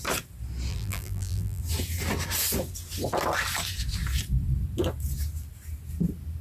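Paper rustling and sliding as craft papers are handled, with a few soft taps on the work surface.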